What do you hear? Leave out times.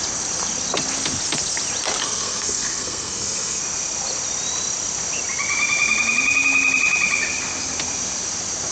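Steady, high-pitched drone of a summer insect chorus.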